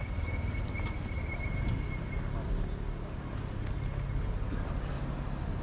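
Outdoor street ambience picked up by a walking camera: a steady low rumble on the microphone with footsteps on paving. A thin, high steady tone is heard for roughly the first half.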